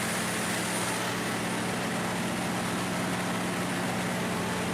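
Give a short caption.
Cummins NTA855-G3 turbocharged inline-six diesel of a 350 kW generator set, running steadily at its governed 1800 RPM while carrying a heavy electrical load of about 340 kW.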